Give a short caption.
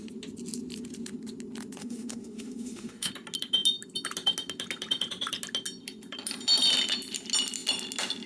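A spoon clinking and ringing against a glass as a packet of green tea honey tea is stirred into water.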